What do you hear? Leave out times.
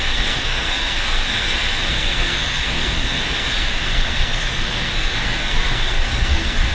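Steady outdoor background noise.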